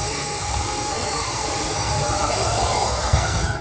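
Aerosol spray can sprayed in one continuous hiss of about four seconds, cutting off just before the end.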